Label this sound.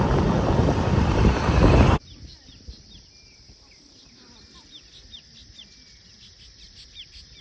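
waterfall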